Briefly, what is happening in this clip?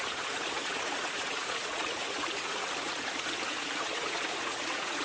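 Small waterfall spilling over a rock ledge into a shallow pool: steady splashing and trickling water.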